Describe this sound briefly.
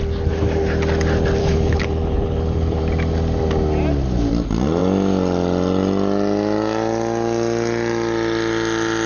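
Portable fire pump's engine running at high revs and pumping water through the hoses.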